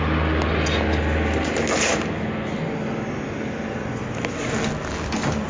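A steady low hum that stops about one and a half seconds in, then a tablet's microphone rubbing against clothing as it is carried, with scattered clicks and knocks.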